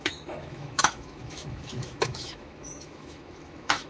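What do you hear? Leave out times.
A spoon clinking against a stainless steel mixing bowl while stirring paneer and chopped vegetables: about five sharp clinks at uneven intervals.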